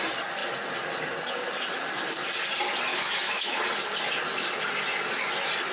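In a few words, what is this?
water tap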